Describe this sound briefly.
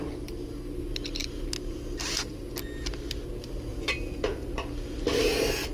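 Cordless drill-driver running in about five short bursts, backing out the screws of a heat pump's top fan grille, with sharp clicks of screws and tools on the metal cabinet in between. A steady low hum runs underneath.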